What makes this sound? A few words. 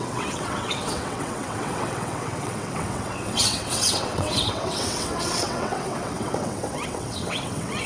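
animal calls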